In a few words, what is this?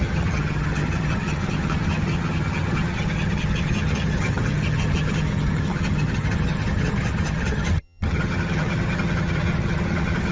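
machine hum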